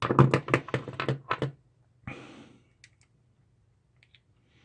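A quick run of light clicks and taps from the small parts of a vaporizer as it is handled and its casing pressed back together. Then a short rustle and a few scattered faint clicks.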